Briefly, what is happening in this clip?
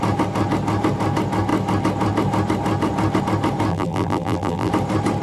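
YOKO computerised embroidery machine running and stitching, with a rapid, even rhythm of needle strokes and a steady motor hum.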